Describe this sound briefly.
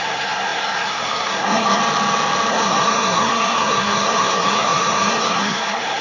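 Colchester Bantam metal lathe running under power while screw-cutting a thread, its gearing whining steadily.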